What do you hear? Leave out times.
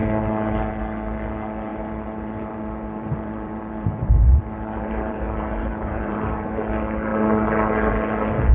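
Paratrike engine and propeller running at a steady cruise setting, an even droning hum with no change in pitch.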